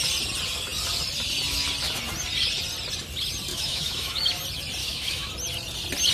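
A colony of budgerigars chattering: a dense, steady twitter with many short, high chirps.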